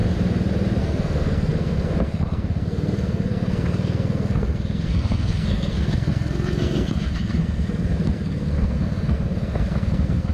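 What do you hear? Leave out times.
Go-kart engine running continuously, loud and steady in level, its pitch shifting up and down as the kart speeds up and slows around the track.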